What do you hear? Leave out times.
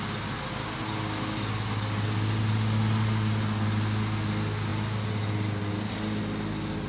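Walk-behind lawn mower's engine running steadily while it is pushed across a lawn. Its level rises and falls gently as the mower moves about.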